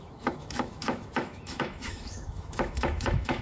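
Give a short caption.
Kitchen knife chopping onion on a plastic cutting board.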